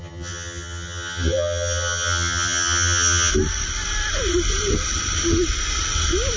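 Zip-line trolley pulleys rolling along a steel cable: a steady whine sets in about half a second in and holds. Wind buffets the microphone underneath, and a few wavering tones slide up and down over it.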